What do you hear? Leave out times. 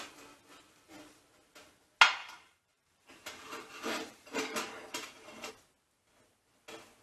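Metal clanks and scrapes as the heavy cast-iron vertical milling head of a Kearney & Trecker 2CH mill is shifted and fitted against the machine.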